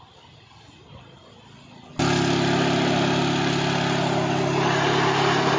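Low background for about two seconds, then suddenly loud: a motor scooter's small engine running at a steady pitch, not revving, as it is ridden through shallow floodwater, over a loud rush of splashing water.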